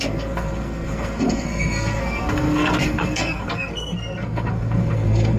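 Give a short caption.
Diesel engines of a JCB 3DX backhoe loader and a John Deere 5050E tractor running steadily, with sharp knocks and clatter from the backhoe arm and bucket.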